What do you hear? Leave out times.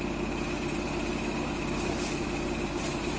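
Chips snack packing machine running.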